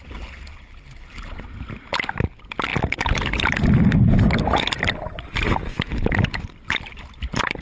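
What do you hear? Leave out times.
A diver back-rolling off a boat into the sea: a sudden splash.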